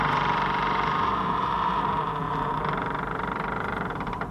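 An engine running steadily, its level easing down slightly toward the end.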